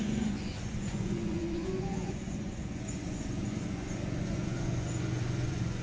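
Road traffic: a motor vehicle engine running with a low, shifting drone that is strongest about four and a half to five and a half seconds in.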